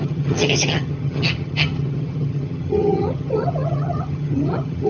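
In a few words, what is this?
cat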